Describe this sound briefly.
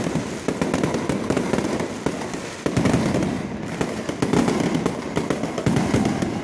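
Fireworks display: aerial shells bursting overhead in a dense, continuous barrage of bangs and crackles.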